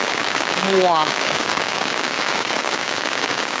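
Rain falling steadily on the tent fabric, heard from inside the tent as an even hiss. A brief voice sound about a second in.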